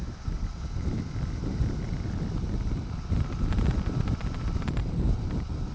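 Wind rumbling and buffeting on the microphone of a moving motorcycle, with the motorcycle's running noise underneath.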